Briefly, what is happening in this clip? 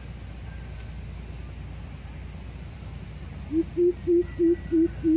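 Greater coucal giving its deep, evenly spaced hooting call.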